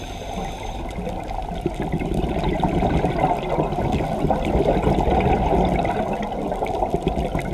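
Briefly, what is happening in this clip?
Scuba diver breathing through a regulator underwater.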